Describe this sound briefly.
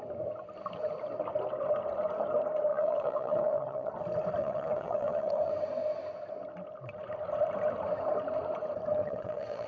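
Scuba breathing heard underwater.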